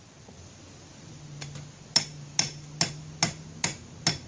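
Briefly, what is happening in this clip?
Small hammer tapping an axe to drive the head down onto its hand-carved hickory handle.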